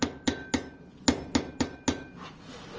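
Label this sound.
hammer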